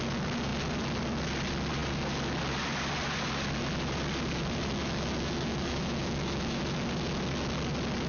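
Steady drone of a fishing trawler's engine under a continuous hiss.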